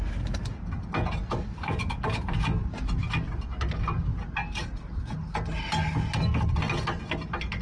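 Rapid, irregular metallic clicks, knocks and scrapes of a hand tool working the 2018 Peugeot Boxer's rear drum brake shoes, return springs and adjuster on the backing plate.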